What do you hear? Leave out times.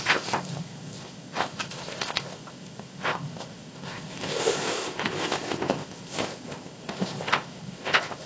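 Paper and card folders being handled and shuffled.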